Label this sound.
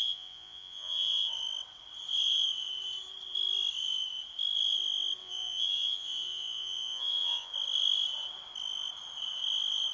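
cricket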